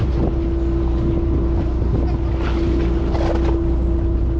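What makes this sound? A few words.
boat engine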